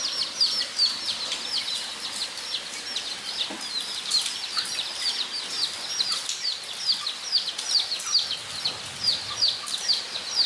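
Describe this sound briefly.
Guinea pigs squeaking.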